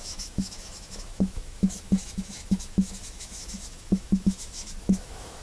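Marker pen writing on a whiteboard: a faint, irregular run of short strokes as letters are drawn.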